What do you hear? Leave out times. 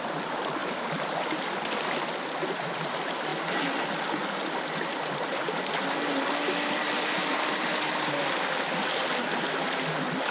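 Shallow mountain stream rushing over a stony bed: a steady, even rush of water.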